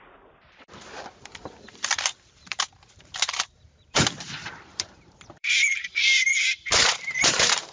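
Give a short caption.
A series of shotgun shots fired at flying ducks, about a dozen in all, some loud and close and others fainter, several coming in quick pairs.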